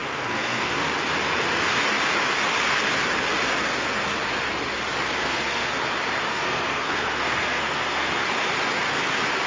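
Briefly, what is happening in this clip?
Floodwater rushing in a fast torrent down a paved street, a steady loud rushing noise throughout.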